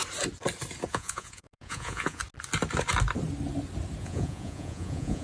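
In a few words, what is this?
paper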